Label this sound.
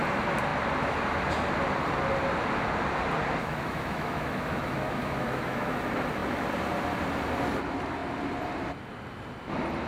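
vehicle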